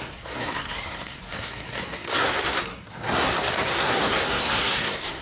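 Clear plastic bag crinkling and rustling as a wig is pulled out of it, loudest in two stretches about two and a half and three and a half seconds in.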